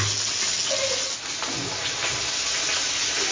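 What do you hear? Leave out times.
Masala-coated fish pieces frying in hot oil in a pan.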